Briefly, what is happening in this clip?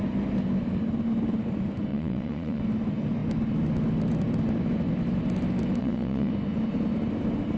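Cummins ISL9 inline-six diesel of a NABI 40-foot suburban transit bus running steadily, heard from the rear of the cabin.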